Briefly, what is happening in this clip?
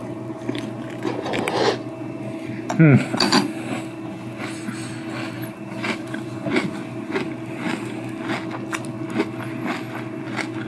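A person chewing a mouthful of Kellogg's Special K flakes soaked in milk: faint, irregular soft crunches, not very crunchy.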